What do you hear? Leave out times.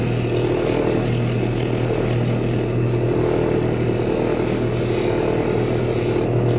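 Wood lathe running with a steady motor hum while a wooden mug lid spins in the chuck.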